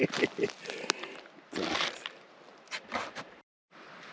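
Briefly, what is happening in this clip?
Crackling and rustling of dry pine needles and fallen leaves, with a wicker basket handled as a mushroom is put into it.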